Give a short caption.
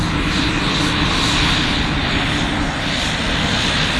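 Single-engine turboprop of a Pilatus PC-12 NG running at low taxi power, a steady propeller drone.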